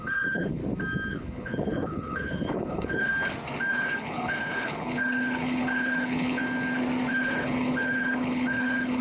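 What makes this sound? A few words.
hook-lift arm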